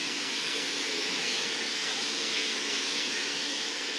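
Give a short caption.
Steady roar of gas-fired glory holes and furnaces in a glassblowing studio, with a low even hum underneath.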